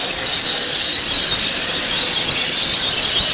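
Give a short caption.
Many caged parrots and lovebirds calling at once, a loud, continuous high-pitched din.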